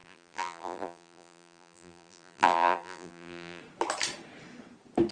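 Small hard objects being handled: a few separate knocks and clicks, the two loudest each followed by a second or so of rustling, like things being picked up, put down and rummaged through.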